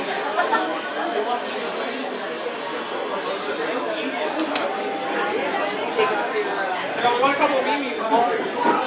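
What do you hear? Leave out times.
Many people's voices overlapping in steady background chatter.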